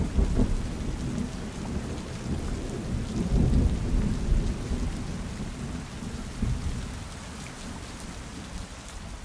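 Thunderstorm: steady rain with rolling thunder, loudest at the start and rumbling on in swells before fading out near the end.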